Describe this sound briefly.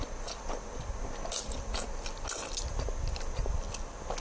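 A person eating thick instant ramen noodles close to the microphone.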